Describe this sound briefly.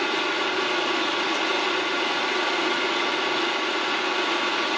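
Milling machine running steadily, its spindle cutter machining a small mixture screw held in the chuck. The machine gives an even, unchanging mechanical whine.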